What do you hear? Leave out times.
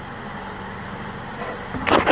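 Steady background noise with a faint low hum.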